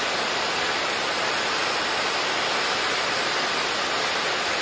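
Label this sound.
firework fountain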